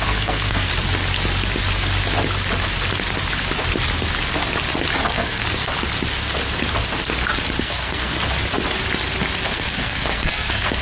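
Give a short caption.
Steady rain falling, an even hiss with scattered louder drops striking close by over a low rumble.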